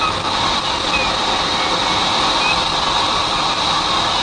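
Steady rushing airflow noise inside a glider's cockpit as it flies along a ridge, with faint short high tones now and then.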